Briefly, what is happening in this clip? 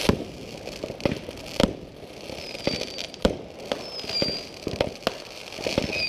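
Fireworks going off in quick succession: many sharp bangs and crackling bursts.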